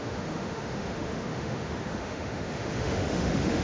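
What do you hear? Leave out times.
Mediterranean surf washing onto a beach.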